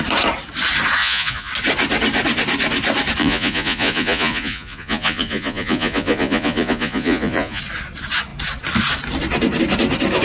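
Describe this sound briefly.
Wax crayon rubbing on paper in rapid back-and-forth strokes as a large area is coloured in.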